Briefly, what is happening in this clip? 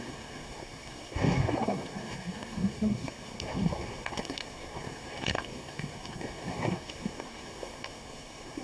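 Underwater sound picked up through a camera's waterproof housing.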